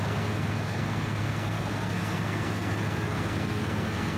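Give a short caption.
Cementing skid's machinery running: a loud, steady drone with a strong low hum and no pauses.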